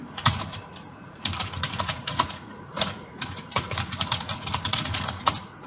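Typing on a computer keyboard: quiet runs of quick keystrokes with short pauses between them.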